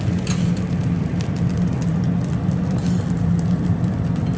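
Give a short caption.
Fried rice sizzling on a steel teppanyaki griddle as metal spatulas scrape across the plate and tap, scooping it into bowls. A steady low hum runs underneath.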